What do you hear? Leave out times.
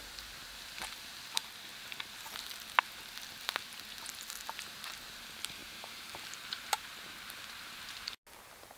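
Bacon sizzling and spitting in a stainless steel frying pan over campfire coals: a steady frying hiss full of sharp pops and crackles.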